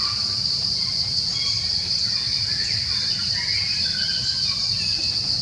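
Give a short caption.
Forest ambience: a steady, high insect drone runs throughout.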